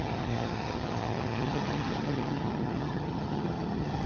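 A pack of hobby stock race cars running on a dirt oval: a dense, steady drone of several engines at once, a little louder from about one and a half seconds in.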